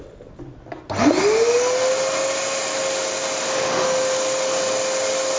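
TEXUM TVC-30 1800-watt wet and dry canister vacuum cleaner switched on with a click about half a second in; its motor whines up to speed within about half a second, then runs at a steady pitch with a loud rush of air as the hose nozzle sucks up a pile of rice.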